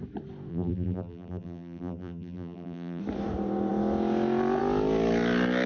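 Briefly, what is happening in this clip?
2016 Yamaha R1's crossplane inline-four through an Akrapovic exhaust, heard from on the bike while riding.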